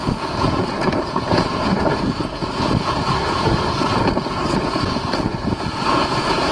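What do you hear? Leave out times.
Dog sled travelling along a trail: a steady rushing noise with wind on the microphone, and scattered small knocks and rattles.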